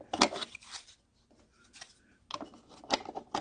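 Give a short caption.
Cover plate being fitted by hand onto the case of a Magnum inverter/charger.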